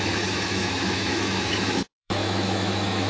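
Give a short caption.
Front-loading washing machine running with its drum turning the laundry: a steady low motor hum.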